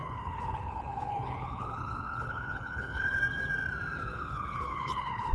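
Emergency-vehicle siren wailing, its pitch sliding slowly down, back up and down again, then cutting off suddenly near the end.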